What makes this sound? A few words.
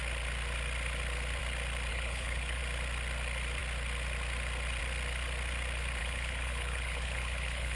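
wind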